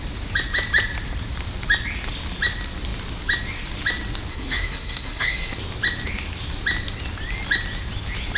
水上巷, 埔里鎮桃米里, Taiwan - In the woods
Bird sounds, In the woods Sound of water droplets
Puli Township, 水上巷, 21 April 2016